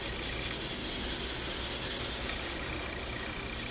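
Marker tip scribbling rapidly back and forth on a sheet of paper, colouring in an area: a quick, even scratching rhythm that is loudest in the first couple of seconds and eases near the end.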